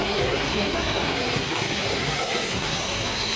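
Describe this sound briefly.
Subway train running, heard from inside the car: a steady, loud rumble and hiss of wheels on rail with a held whine.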